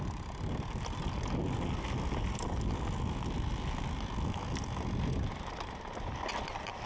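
Mountain bike rolling along a dirt trail: wind rushing over the microphone and tyre noise, with a few sharp clicks and rattles from the bike. The riding noise eases off about five and a half seconds in.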